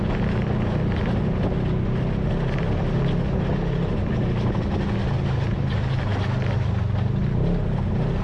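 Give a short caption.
Engine of a Polaris RZR side-by-side running steadily while driving along a dirt trail, with wind buffeting the onboard microphone.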